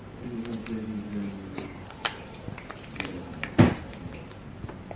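Soft slime stretched and squeezed by hand, giving faint sticky clicks and small pops, with one louder pop a little before four seconds in.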